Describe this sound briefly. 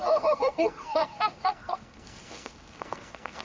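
A loud bird-like call.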